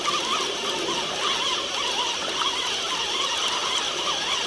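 Chorus of frogs calling, many short overlapping croaks, over a steady hiss.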